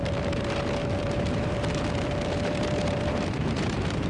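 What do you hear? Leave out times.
Heavy wind noise on the microphone at high road speed over the Bajaj Pulsar RS200's 199.5 cc single-cylinder engine. The engine note climbs slowly as the bike accelerates.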